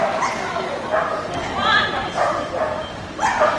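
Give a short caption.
Border collie barking and yipping excitedly in repeated short bursts while running an agility course, mixed with a person's voice calling.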